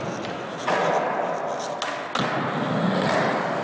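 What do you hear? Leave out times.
Skateboard wheels rolling on a concrete floor, with a few sharp knocks of the board.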